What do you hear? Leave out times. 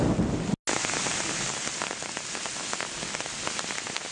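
Heavy downpour hissing steadily on water and ground.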